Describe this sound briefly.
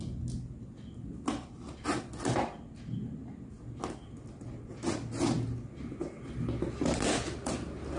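A small cardboard parcel being opened: a knife slitting the packing tape.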